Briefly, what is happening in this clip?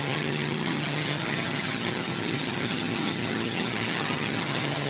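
Unlimited hydroplane racing boats at full speed, their engines sounding like aircraft, with a loud wash of spray; the engine pitch rises and falls as boats pass.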